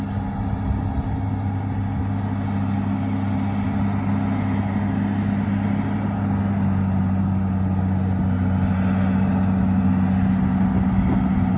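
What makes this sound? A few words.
forwarder engine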